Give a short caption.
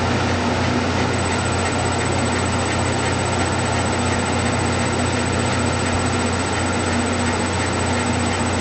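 Steady background hum and hiss with a constant high-pitched whine, unchanging throughout, with no other events.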